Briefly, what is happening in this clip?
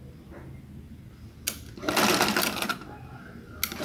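Black domestic sewing machine stitching in two short runs of rapid needle strokes, stitching a ruffled sleeve cuff, with a few single clicks between and after the runs.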